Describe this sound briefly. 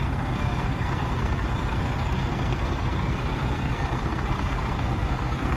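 Fire engines' diesel engines running steadily at the fire scene, a continuous heavy engine drone with a few abrupt shifts in tone.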